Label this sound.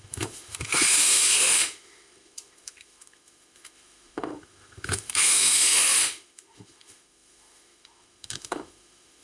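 cordless drill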